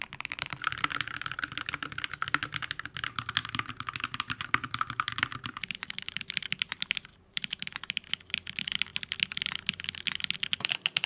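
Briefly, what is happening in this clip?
Fast, continuous typing on a series of custom mechanical keyboards.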